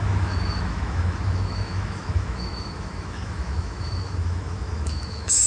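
Insects chirping in short, high-pitched trills over a low, steady background rumble. Near the end, a loud hiss starts suddenly.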